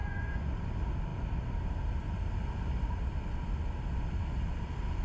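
Steady rush of wind and engine noise through the open door of a jump plane in flight.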